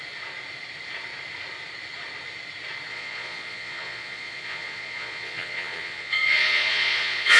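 Lionel Legacy O-gauge model of a 2-8-2 Mikado steam locomotive running on the track, with a steady running sound from its onboard sound system and wheels. About six seconds in its sampled steam whistle chord starts, and it grows much louder near the end.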